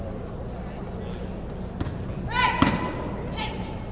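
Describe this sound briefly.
Basketball being played in a gym: a few ball bounces and thuds.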